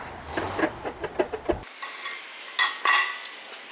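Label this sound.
tin snips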